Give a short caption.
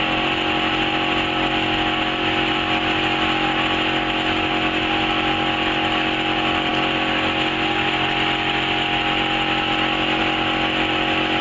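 Automatic-feed laser fabric cutting machine running: a steady, unchanging machine hum with a hiss over it while the laser head cuts patterns in the cloth.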